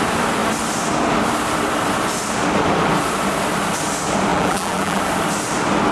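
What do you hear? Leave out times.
Automatic UV-PU spray-coating line for wooden doors running: a steady, loud hiss over a faint hum.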